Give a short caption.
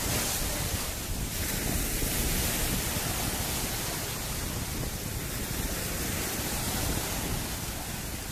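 Rough Black Sea surf breaking and foaming up the shore and around large boulders, rising and easing in repeated surges, with wind rumbling on the microphone.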